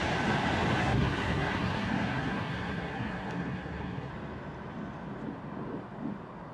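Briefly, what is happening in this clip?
Virgin Pendolino electric train passing through at speed.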